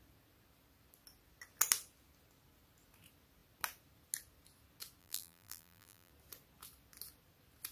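Sharp clicks of small carrot-shaped plastic tubes and their caps being handled: a loud double click about two seconds in, then a string of lighter clicks every half second or so.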